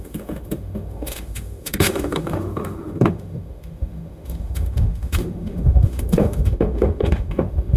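A cat moving about inside a large cardboard box: scattered taps, scrapes and rustles of its paws on the cardboard floor, busiest from about a third of the way in. A low rumble, likely wind on the microphone, rises in the second half.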